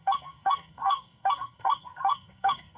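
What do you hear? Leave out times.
Watercock calling.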